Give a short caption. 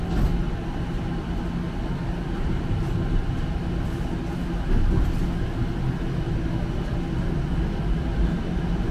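Streetcar heard from inside the car as it runs along the rails.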